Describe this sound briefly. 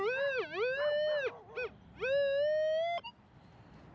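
A dog whining in two long, loud, wavering cries.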